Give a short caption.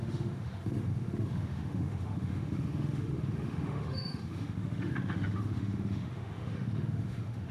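People's voices in the background over a steady low rumble.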